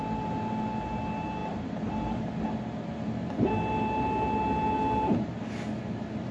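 Stepper motors of an AVID CNC Router Parts Desktop Pro gantry whining as the machine is jogged into position. One move ends about one and a half seconds in, and a second, louder move runs for about a second and a half a little past the middle.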